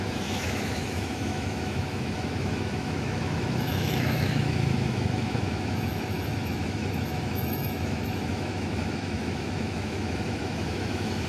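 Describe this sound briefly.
Hitachi diesel-electric locomotive 4512 idling while standing, a steady engine drone with a faint steady whine. Motorcycles and cars pass close by several times, their pitch falling as they go.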